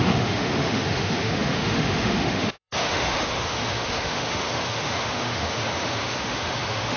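Steady rushing noise of a heavy downpour and floodwater in the street. It breaks off briefly about two and a half seconds in, then goes on.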